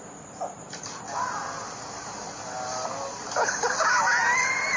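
A high-pitched voice making long, wavering cries that grow louder over the last second and a half.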